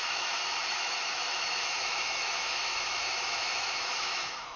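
Handheld hair dryer blowing hot air steadily onto the opened phone to soften the battery's adhesive tape. It is switched off about four and a half seconds in and its fan winds down, followed by a soft knock.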